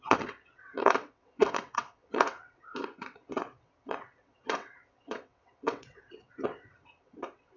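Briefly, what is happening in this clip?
A person chewing food close to the microphone.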